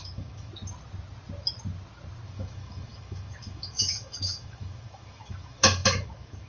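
Hot oil crackling in a kadai as kakara pitha deep-fry, with a metal slotted spatula clinking against the pan a few times, the loudest clink near the end.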